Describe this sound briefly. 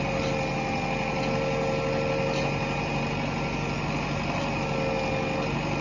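JCB backhoe loader's diesel engine running steadily under digging work, with a constant high whine over it. A few short sharp knocks come now and then as the bucket works the soil.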